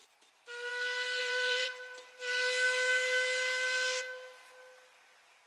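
Steam whistle of a small industrial tank locomotive sounding two blasts, a short one and then a longer one that trails off.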